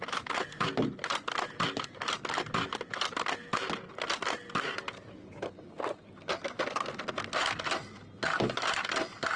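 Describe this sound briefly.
A battery-powered plastic toy sounding after its red button is pressed.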